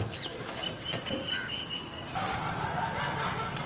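A sharp knock near the start as a stone is set down on the metal lid of a large biryani pot, weighting it for dum cooking. Birds call around it, with a thin steady whistle for about two seconds.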